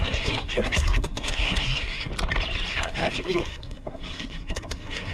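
Clicks and knocks of a baitcasting reel being handled and cranked, with water moving around a small boat.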